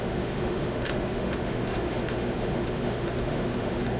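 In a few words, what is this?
blade scraping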